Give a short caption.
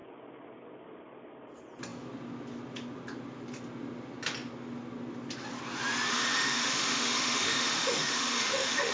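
Handheld hair dryer running.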